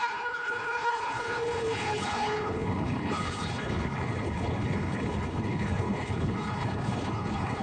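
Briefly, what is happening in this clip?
WAP-5 electric locomotive's horn sounding one long blast as the train approaches.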